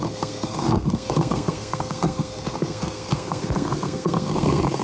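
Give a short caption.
Aeroswift vacuum cleaner running as it sucks up a crunchy debris mix.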